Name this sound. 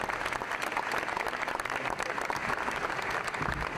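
crowd applause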